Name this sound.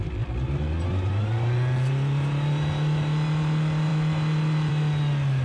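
outboard motor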